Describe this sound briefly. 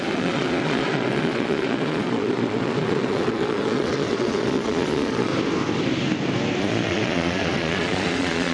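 Dirt late model race car engines running together in a loud, steady drone without hard revving, the pace of cars circling slowly under caution.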